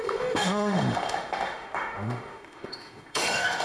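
Glass or crockery smashing on the floor: a sudden loud crash with ringing shards about three seconds in, with an earlier, similar clatter near the start, between a voice's drawn-out calls.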